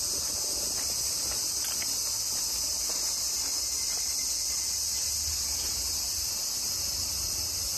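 A steady, high-pitched chorus of insects chirring without a break, with faint low rumble from handling or wind underneath.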